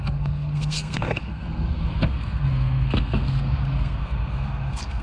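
A few sharp clicks and knocks from the fuel hose and diesel filter housing being handled and fitted, over a steady low rumble with a low hum that comes and goes.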